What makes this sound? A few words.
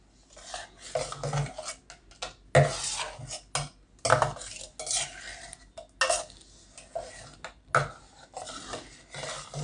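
spoon stirring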